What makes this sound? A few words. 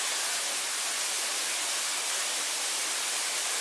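noise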